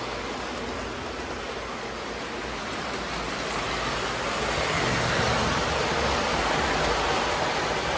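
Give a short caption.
Standard gauge model Daylight passenger train running on three-rail tinplate track.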